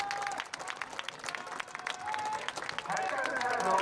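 Sparse crowd applause at a ballpark, many separate hand claps, for a batter who has just reached first base. Voices come through over it, strongest near the end.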